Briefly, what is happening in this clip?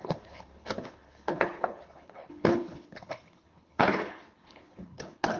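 A smartphone's cardboard retail box being handled and unboxed: scattered taps and knocks of the box and fingers against it and the table.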